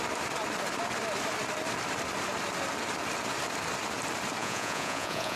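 Heavy monsoon rain pouring down as a steady, even hiss.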